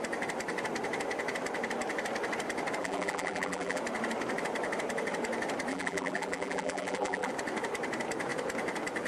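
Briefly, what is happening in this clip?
1-inch-scale live-steam 0-4-0 switcher locomotive running along the track with a rider's car: a rapid, steady clatter of exhaust beats and wheels on the rails.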